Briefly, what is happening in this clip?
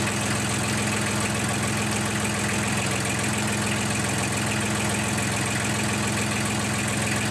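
Compact tractor engine running steadily at idle with a constant low hum.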